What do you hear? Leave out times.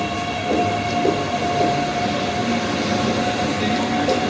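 Queensland Rail IMU 100-class electric multiple unit at the platform: a steady hum from the train.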